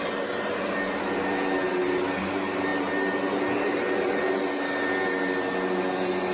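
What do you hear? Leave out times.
Oreck upright vacuum cleaner running steadily as it is pushed over carpet: a motor hum with a thin high whine.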